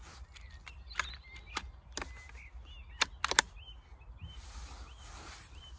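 Sharp clicks and knocks from handling a Theoben Rapid air rifle: a quick run at the start, a few single clicks, then a louder cluster of three just before the middle. A small bird chirps repeatedly in the background, and there is a brief rustle near the end.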